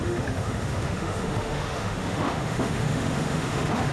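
A motor vehicle's engine running steadily at a low rumble, with a few faint clicks over it.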